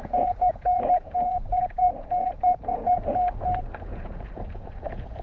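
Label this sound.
metal detector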